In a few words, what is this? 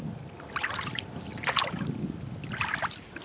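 oars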